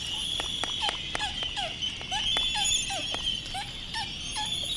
United States Minor Outlying Islands - Laysan albatross soundscape ...
Laysan albatross soundscape ... Sand Island ... Midway Atoll ... bird calls ... laysan albatross ... canaries ... bristle-thighed curlew ... open lavalier mics on mini tripod ... background noise ... Midway traffic ... handling noise ... some windblast ...
15 March 2012, ~08:00